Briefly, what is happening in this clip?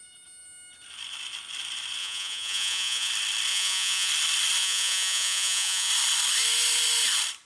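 A WLtoys K969 1/28-scale RC drift car's brushed motor and four-wheel-drive gears whine at full throttle, wheels spinning freely in the air.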